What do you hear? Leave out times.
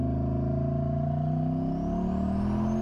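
Turbocharged LS V8 heard from inside the cab, running steadily at cruise.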